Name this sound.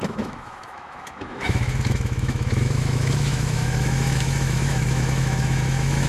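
ATV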